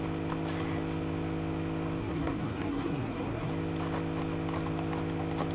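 A few faint clicks and taps of a plastic CD case being handled, over a steady low electrical hum.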